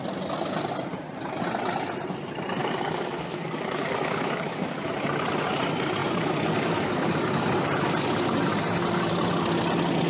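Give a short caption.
Network Rail test train coaches rolling past on the rails.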